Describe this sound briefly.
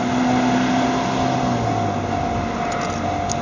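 Japanese railway level-crossing alarm ringing steadily.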